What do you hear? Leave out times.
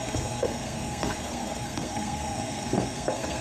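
Bathroom sink tap running hot water faintly, with a few light clicks of handling.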